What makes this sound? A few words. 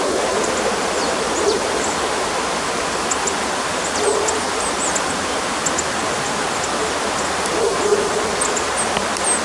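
ambience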